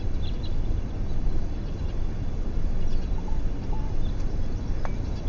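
Outdoor courtyard ambience: steady background noise with a few brief, high bird chirps scattered throughout.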